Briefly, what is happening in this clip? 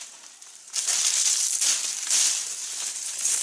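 Crackling and rustling of dry leaves and twigs, with sharp knocks and snaps, as a man crouched on the forest floor works sticks by hand to set a squirrel trap.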